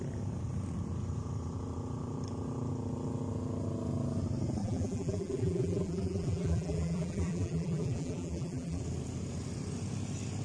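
A group of small-displacement motorcycles (a sport bike, underbones and scooters) riding past one after another, several engines running at once and overlapping. The engine noise grows a little louder about halfway through as the bunch draws level.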